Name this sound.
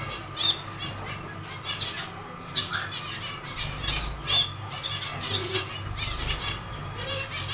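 finch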